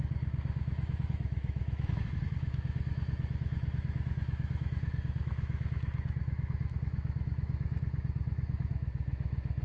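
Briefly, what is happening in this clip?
Yamaha XVS 650 Drag Star Classic's air-cooled V-twin running steadily at low revs.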